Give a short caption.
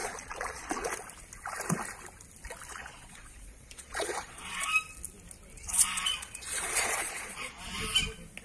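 Water swishing and splashing around a person's legs as she wades slowly into a shallow pond.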